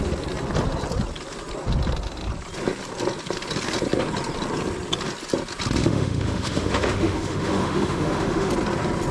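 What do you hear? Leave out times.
Kawasaki KLX140G dirt bike's single-cylinder four-stroke engine running under way, with wind noise on the microphone.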